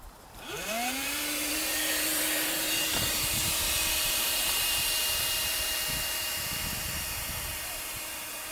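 Sinclair C5 electric tricycle's motor whining as it pulls away and drives past, rising in pitch about half a second in and then holding steady, over the rumble of its tyres on the tarmac path.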